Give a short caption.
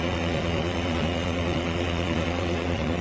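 Excavator diesel engines running steadily: a low, even hum with a thin steady whine above it.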